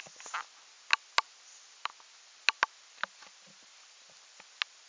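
A Jagdterrier's muzzle close to the microphone: soft rustling at the start, then a string of sharp clicks and taps, several of them in quick pairs.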